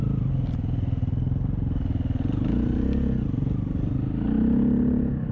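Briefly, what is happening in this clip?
Dirt bike engine running under way, its pitch rising and falling as the throttle opens and closes, with a few sharp clicks and clatter.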